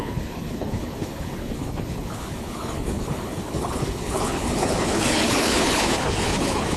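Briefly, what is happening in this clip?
Running noise and wind of a moving passenger train.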